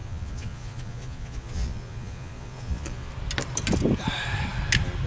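A boat's motor humming steadily and low, with scattered clicks and knocks on the deck. About three and a half seconds in there is a cluster of clicks and a short rush of noise.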